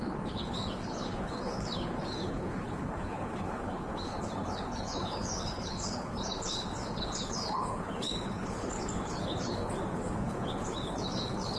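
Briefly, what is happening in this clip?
Forest ambience: many small birds chirping and twittering in quick high notes throughout, over a steady background hiss.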